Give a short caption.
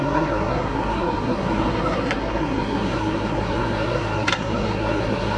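JCB 3DX backhoe loader's diesel engine running steadily under load as it digs and loads soil, with a few sharp clanks along the way.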